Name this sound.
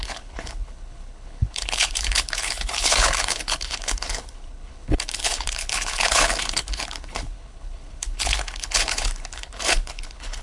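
foil wrapper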